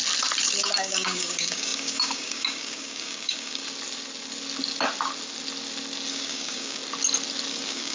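Green peas tipped into hot ghee in a pan: a loud sizzle as they land that settles to a soft frying hiss. A spoon scrapes and taps the last peas out of a bowl, with one sharp knock about four and a half seconds in.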